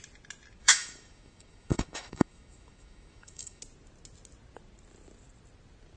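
Glass marbles clicking against each other and against a small metal tin as they are picked out by hand: one sharp click about half a second in, a quick run of clicks around two seconds, then only faint ticks.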